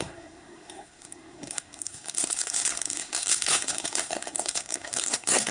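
Foil Magic: The Gathering booster pack wrapper being torn open and crinkled: quiet at first, then a dense, uneven run of crackling rustle starting about one and a half seconds in.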